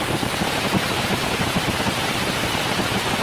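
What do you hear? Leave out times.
Supercharged nitro-burning V8 of a fuel altered drag car running loudly and steadily during its warm-up, firing as a rapid, continuous crackle.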